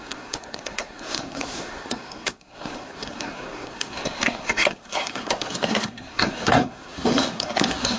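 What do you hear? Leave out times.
Clear plastic shrink-wrap being picked at and peeled off a boxed Blu-ray set by fingers.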